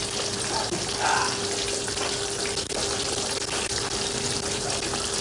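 Two whole vinegar-marinated milkfish (daing na bangus) frying in hot canola oil in a wok, giving a steady sizzle.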